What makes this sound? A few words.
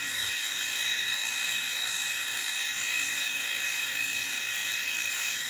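milling machine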